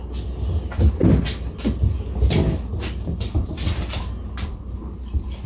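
Soft knocks and rustling close to the microphone, the loudest knock about a second in: handling noise of a phone held against a dog's fur and a cloth hoodie.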